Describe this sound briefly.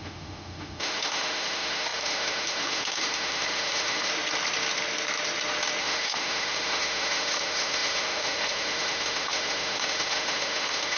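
Irregular small plastic clicks and rattles of LEGO Technic parts of a hand-guided drawing device sliding and shifting, with a felt-tip pen drawing on paper.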